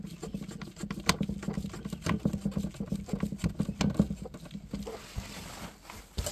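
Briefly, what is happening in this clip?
Screwdriver turning the worm screw of a metal hose clamp on a plastic check valve and rubber hose: irregular small clicks and scrapes with handling noise, and a few sharper knocks.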